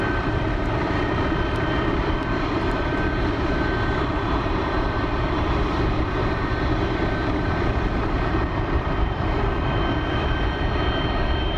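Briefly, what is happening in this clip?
A Boeing 737-200's Pratt & Whitney JT8D engines running at taxi power.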